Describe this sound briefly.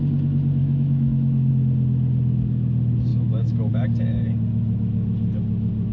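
Lamborghini Huracan's V10 engine idling in race mode with its exhaust valves open, heard from inside the cabin.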